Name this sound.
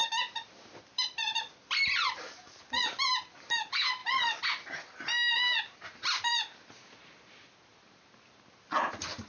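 squeaky toy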